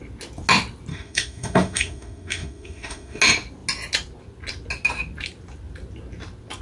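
Metal spoon clinking and tapping against ceramic dishes while eating: scattered light clicks, the loudest about three seconds in.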